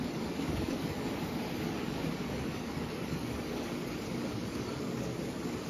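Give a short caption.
Lionel O-gauge tinplate model trains running on three-rail track, a steady rolling rumble from the wheels and motor.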